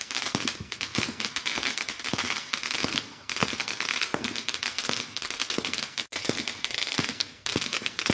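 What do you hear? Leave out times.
Consumer firework cake, the "Street Fighter", firing: a dense, continuous crackle of rapid small pops from its crackling stars.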